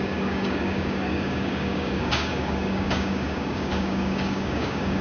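Steady machinery hum of a stationary passenger train's coaches, a constant low drone over a broad background hiss. A handful of short, sharp clicks sound in the second half.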